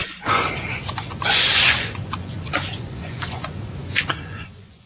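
Breathy puffs picked up close on a web-conference microphone, the loudest about one and a half seconds in, then three sharp clicks spread over the rest.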